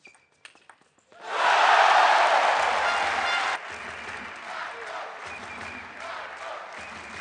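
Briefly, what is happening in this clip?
Table tennis rallies: the ball clicking back and forth between bats and table in a large hall. Three bursts of crowd cheering come after won points, each cut off sharply.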